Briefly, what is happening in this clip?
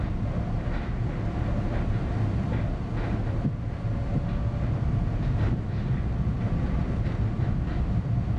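Interior of a PATCO rapid-transit railcar running at speed: a steady rumble with a faint steady tone over it and irregular clicks of the wheels passing over the track.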